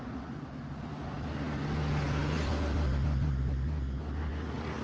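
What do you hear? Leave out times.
Road traffic: vehicles passing one after another.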